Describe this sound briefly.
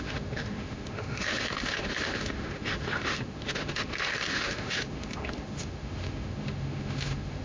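Paper rustling and crinkling in several short bouts as fingers dig fries out of a paper fast-food bag and fries carton, with soft chewing in between.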